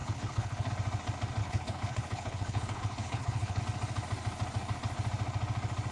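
Yamaha R15 V3's 155 cc single-cylinder four-stroke engine idling steadily in first gear on the stand, turning the rear wheel and the new Rolon chain over its sprockets: a fast, even low pulsing.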